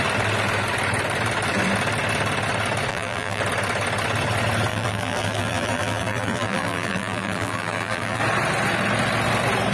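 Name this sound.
tractor engine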